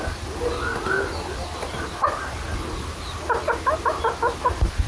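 A wild chicken calls: one short sharp note about one and a half seconds in, then a quick run of about nine soft clucks near the end.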